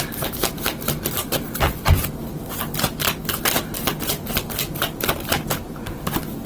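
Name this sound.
shuffling cards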